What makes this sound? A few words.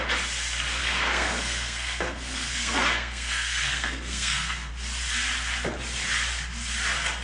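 trowel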